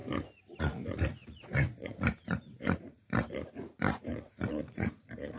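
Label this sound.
pig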